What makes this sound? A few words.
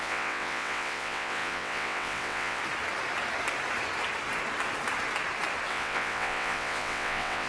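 applause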